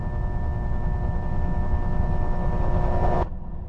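A swelling film sound-design drone: a low rumble under several steady high tones, growing louder, then cut off abruptly about three and a half seconds in. A low rumble lingers after the cut and fades.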